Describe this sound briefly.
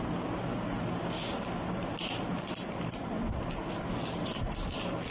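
Scissors cutting through brown kraft pattern paper: crisp snips at irregular intervals, with paper rustling and a few low thumps, over a steady room hum.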